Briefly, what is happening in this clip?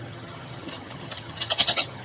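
Tools and bolts clinking against the cast iron parts of a treadle sewing machine base as it is bolted together.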